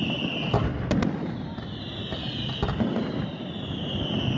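Daytime fireworks display: a handful of sharp bangs, two of them close together about a second in, over a high whistle that glides downward again and again.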